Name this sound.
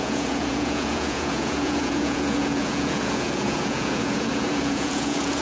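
machine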